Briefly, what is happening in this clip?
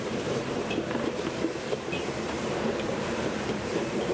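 Wok cooking: food sizzling in a wok over a loud gas burner, with a metal ladle clanking and scraping against the wok in short clusters of strikes.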